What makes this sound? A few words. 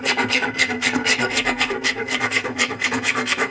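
scratch card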